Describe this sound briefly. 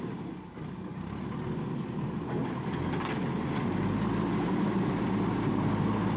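JCB 3DX backhoe loader's diesel engine running steadily while it works its front loader bucket.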